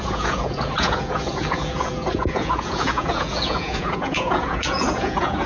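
Hens clucking in a coop, with a few sharp knocks or clicks, the loudest about two seconds in.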